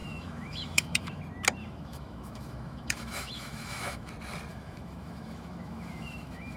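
Lever of a halyard clutch on a sailboat mast being worked: several sharp clicks about a second and a half to one and a half seconds in, another near the middle, and a short rubbing rush just after. A steady low hum runs underneath, with a few faint chirps.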